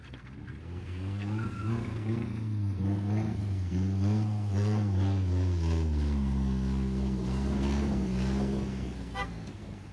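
Car engine revving under load while a stuck SUV is towed out of soft sand; its pitch rises and falls, then holds steadier and lower from about five and a half seconds in, fading toward the end.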